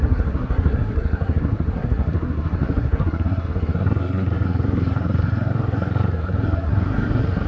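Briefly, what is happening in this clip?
Motorcycle engine running steadily as the bike rides along.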